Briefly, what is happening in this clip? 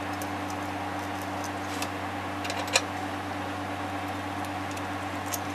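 Small scattered clicks and taps of plastic and metal parts as a speaker terminal block is handled and its pieces fitted back together.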